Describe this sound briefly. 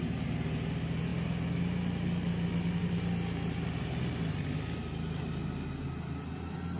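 Diesel engines of two farm tractors, a Kubota L4018 and an Iseki NT450, running steadily under load while working wet paddy mud. Their pitch drifts up and down as the load changes.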